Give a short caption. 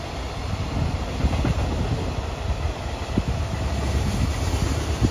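Long freight train of container flat wagons rolling past at speed.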